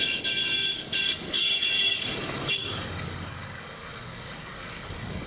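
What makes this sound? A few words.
horn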